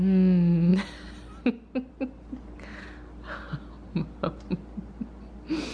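A woman's drawn-out "mmm" of approval, then a toddler's wet lip smacks and mouth clicks as he eats with his fingers in his mouth, and a breathy puff near the end.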